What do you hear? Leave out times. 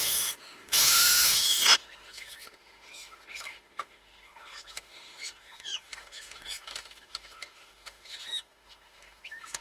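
Clicks and knocks of parts being handled at a workbench.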